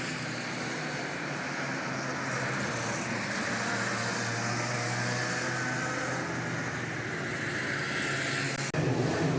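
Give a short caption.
Racing kart engines lapping a circuit, the engine note rising and falling in pitch as karts pass.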